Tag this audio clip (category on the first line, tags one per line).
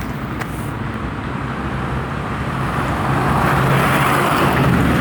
Soundscapes > Urban
Car
CarInTampere
vehicle